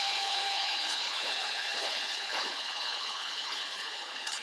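New York City Subway N train pulling away from the platform. Its steady high whine and wheel noise fade as it recedes, with a few sharp clicks from the wheels on the rails.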